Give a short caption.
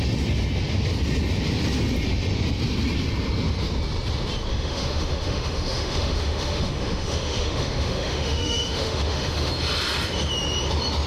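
LHB passenger coaches of an Indian express train rolling past close by: a loud, steady rumble and rattle of wheels on rail. In the later part thin, high wheel-squeal whines come in over the rumble.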